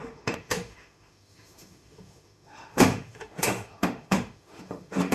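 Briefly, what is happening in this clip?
Irregular knocks and clicks of hands and test probes handling an LED TV's circuit board and sheet-metal back chassis.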